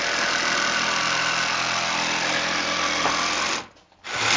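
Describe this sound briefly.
Cordless reciprocating saw running and cutting through white oak bottom planks, trimming their ends flush at the hull's edge.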